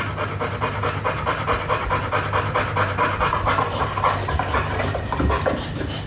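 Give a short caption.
A 9-year-old boxer recovering from knee surgery, panting steadily in rapid, even breaths.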